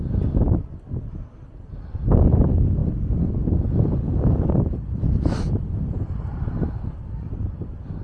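Wind buffeting the microphone in uneven gusts, a low rumble that eases off about a second in and comes back stronger about two seconds in.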